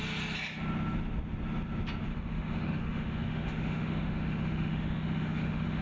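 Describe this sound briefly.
An engine runs steadily with a low hum.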